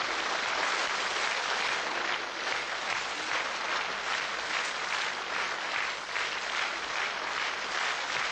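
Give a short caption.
Studio audience applauding a guest's arrival on stage.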